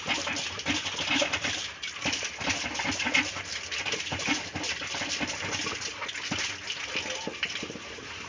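A metal cooking pot being scrubbed by hand in water: continual scraping and scrubbing with clinks of metal and splashing water.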